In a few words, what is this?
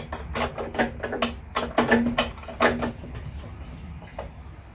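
ratchet wrench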